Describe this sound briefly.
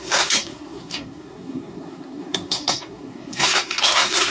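Spatula stirring thick batter in a glass measuring cup, clicking and scraping against the glass in quick runs of strokes.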